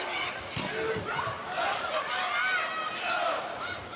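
Arena crowd noise during a volleyball rally, with short squeaks and calls over the crowd and one sharp hit of the ball just under a second in.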